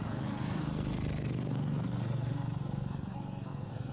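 Motorcycle engine running close by; its pitch rises and falls once between about one and three seconds in.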